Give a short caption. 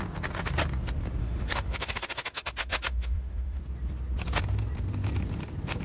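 Canon inkjet printer being taken apart by hand: its plastic casing and inner parts click and clatter as they are handled, and a screwdriver works at the screws.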